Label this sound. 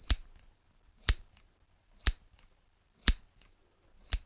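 scissors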